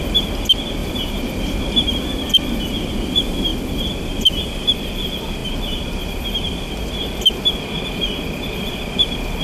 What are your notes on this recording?
Night cicadas and other creatures of the night, trees cracking on wind and the ocean nearby. Recorded with a SD mixpre6 and a pair of primos 172 in AB stereo configuration.